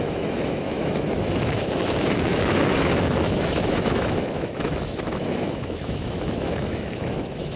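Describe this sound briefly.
Wind buffeting the camera microphone and skis hissing over packed snow during a downhill ski run. The rushing noise rises and falls in surges.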